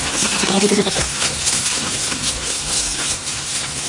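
A Zwartbles lamb bleats once, briefly, about a third of a second in. Short rustles and knocks of movement sound around it.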